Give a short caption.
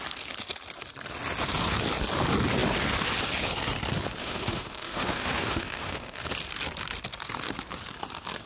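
Thin plastic carrier bag crinkling and rustling as it is held open and handled close to the microphone.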